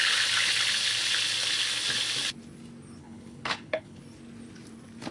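Whole fish deep-frying in a wok of hot oil: a loud, steady sizzle that cuts off suddenly about two seconds in. A few faint clicks follow.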